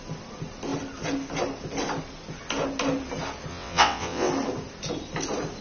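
Wooden spatula stirring and scraping around a small black kadai of fried onions and poppy-seed paste. It makes a run of uneven scrapes and knocks, the sharpest about three and a half seconds in.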